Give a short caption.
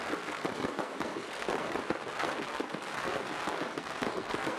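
Professional fireworks display at close range.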